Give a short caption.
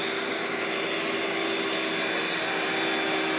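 Carpet Pro commercial upright vacuum running as it is pushed over carpet: a steady motor whine over the rush of air, with a few brief ticks.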